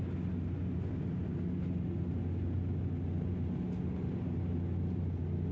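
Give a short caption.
Steady engine and propeller drone of a regional turboprop airliner heard inside the cabin during the climb after takeoff, a low hum with a steady pitched tone over the rushing noise.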